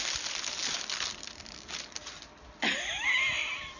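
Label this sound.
plastic wrapping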